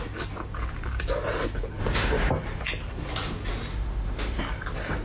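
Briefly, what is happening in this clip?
Close-up mouth sounds of a person eating soft, saucy eggplant strips.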